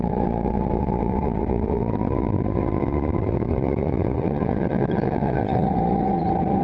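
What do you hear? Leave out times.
Go-kart engine running hard, heard from on board.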